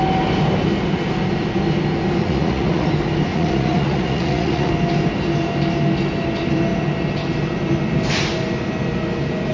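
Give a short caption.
Seoul Line 1 electric commuter train heard from inside a passenger car.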